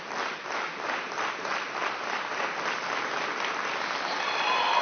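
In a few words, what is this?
crowd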